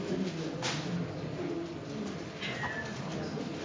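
Indistinct low murmur of several people talking quietly in a large room, with a sharp click just under a second in and a short squeak a little before three seconds.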